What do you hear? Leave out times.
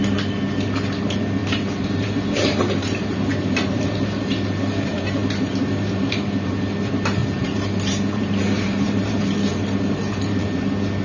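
Stainless steel plates and bowls clinking now and then as food is eaten from them by hand, over a steady low hum.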